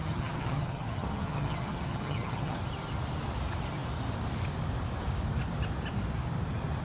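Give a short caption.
Steady hiss of lawn sprinkler spray over a low rumble.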